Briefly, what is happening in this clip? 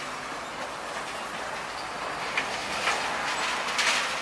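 Link-Belt demolition excavator working through a building's wreckage.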